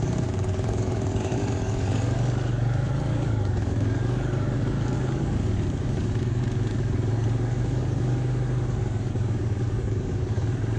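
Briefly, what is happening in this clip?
Can-Am ATV engine running under load, its pitch shifting with the throttle.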